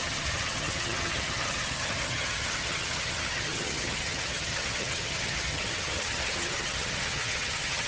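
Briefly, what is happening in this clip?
Water jets of a park fountain spraying and falling back into the pool: a steady splashing hiss much like rain.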